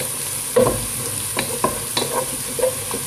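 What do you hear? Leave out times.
Chopped onion and garlic frying in a little oil in a nonstick pot, sizzling.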